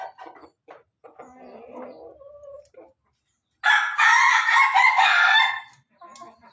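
A rooster crows once, loudly, for about two seconds, starting a little past halfway. Before it, chickens cluck softly.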